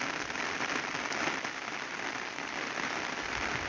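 Heavy rain falling steadily, an even downpour with no breaks.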